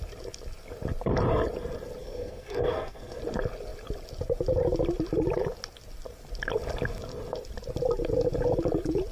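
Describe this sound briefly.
Underwater sound through the camera's housing.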